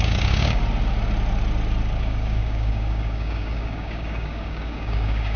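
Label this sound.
tractor engine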